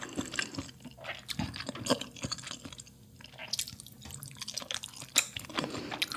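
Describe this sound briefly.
Close-miked wet chewing of spicy malatang soup ingredients: a quick, irregular run of moist clicks and mouth sounds.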